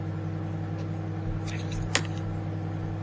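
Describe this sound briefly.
Tin snips cutting the thin aluminium backing of an SMD LED strip, heard as a few sharp metallic snips and scraping clicks at separate moments, with the strip handled between cuts. A steady low hum runs underneath.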